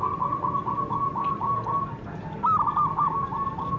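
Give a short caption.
Zebra dove cooing.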